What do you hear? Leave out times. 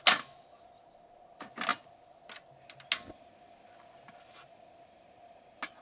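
Irregular clicks and light knocks of small objects being handled.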